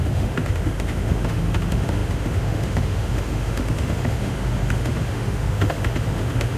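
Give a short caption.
Continuous typing on an NJ68 mechanical keyboard fitted with Boba U4 silent tactile switches and DSA keycaps: a run of small, irregular keystroke clicks over a steady low hum.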